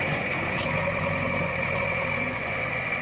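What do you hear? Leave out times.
Engine idling steadily, like a heavy vehicle.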